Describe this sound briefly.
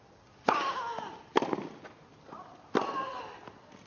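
A tennis rally on a grass court: after a quiet pause.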